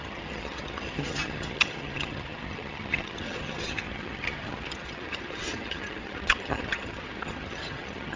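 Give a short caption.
Close-up eating sounds of chicken and rice being chewed: many short wet smacks and clicks at an irregular pace, over a faint steady hum.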